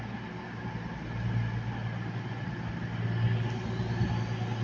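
CrossCountry Class 220 Voyager diesel multiple units idling at the platform: a steady low hum from their underfloor diesel engines, swelling slightly in the second half.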